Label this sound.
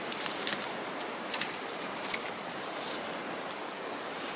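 footsteps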